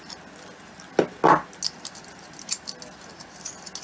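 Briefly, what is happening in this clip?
Pliers clicking and clinking against the bolt and chrome shell on the back of a round motorcycle mirror as it is worked loose, in scattered small metallic taps.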